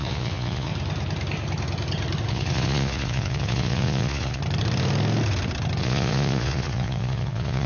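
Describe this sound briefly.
Harley-Davidson Night Train's air-cooled V-twin idling steadily.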